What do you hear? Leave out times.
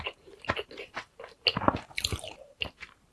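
Close-up chewing and crunching of a mouthful of sushi, with wet mouth clicks.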